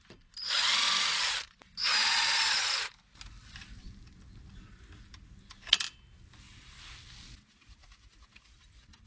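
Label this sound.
power drill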